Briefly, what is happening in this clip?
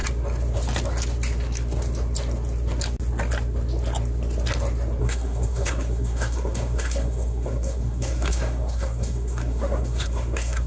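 Close-up mouth sounds of a person eating and drinking: gulping makgeolli from a plastic bottle and chewing pizza, with many small wet clicks and smacks. These play over a steady low hum.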